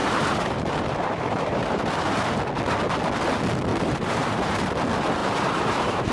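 Strong storm wind blowing hard across the microphone with a dense, steady rush of noise, thinning out just at the end.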